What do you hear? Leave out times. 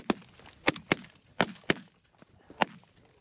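Geese honking.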